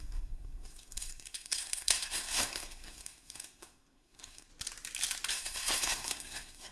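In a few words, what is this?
card pack wrapper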